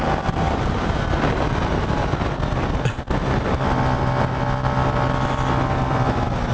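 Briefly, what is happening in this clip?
Hyosung GT125's 125 cc V-twin engine running at speed on the road, with wind rushing over the microphone.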